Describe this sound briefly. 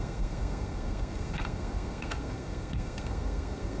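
Small sharp clicks and taps of fine metal tweezers working a tiny antenna cable connector onto a remote controller's circuit board and plastic housing. There are a handful, irregularly spaced.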